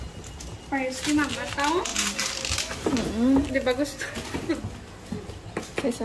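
People talking in a small room while items are handled inside a cardboard box: rustling of packaging, and a sharp knock near the end.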